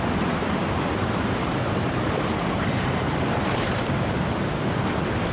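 Shallow river water rushing over rocks in a riffle: a steady, even rush of moving water.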